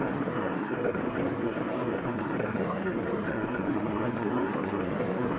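A fire engine's motor idling steadily, the truck carrying the ladder.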